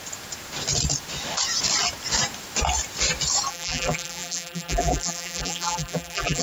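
Computer keyboard typed on slowly: faint, irregular key clicks with short pauses between them.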